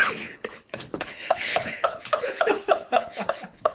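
A brief rushing noise right at the start, then a run of quick, rhythmic laughter.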